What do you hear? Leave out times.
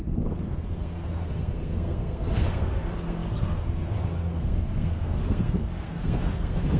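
Wind buffeting a handheld camera's microphone, a dense low rumble with a steady low hum beneath it.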